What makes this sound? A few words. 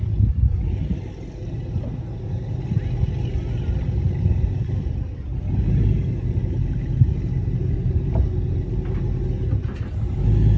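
boat engine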